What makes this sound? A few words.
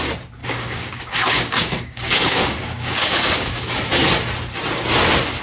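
packaging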